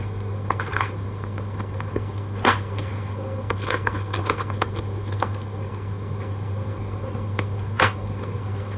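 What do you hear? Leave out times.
Steel parts of an A/C compressor clutch tool kit (holding plate, bolts, adapters) clinking and knocking against each other and the plastic case as they are handled: scattered sharp clacks.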